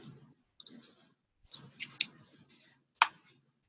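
A few faint, scattered clicks of computer keys and mouse buttons, the sharpest about three seconds in.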